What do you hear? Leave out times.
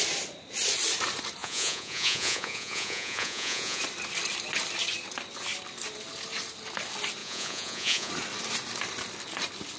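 Baby walker's small plastic wheels rolling and scraping over rough concrete in short, irregular rattling pushes.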